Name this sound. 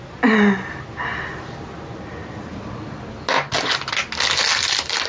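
packaging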